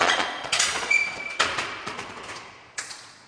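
A large leather sofa knocking and scraping against a door frame and glass door while being forced through a narrow doorway: a string of knocks, with a short squeak partway through.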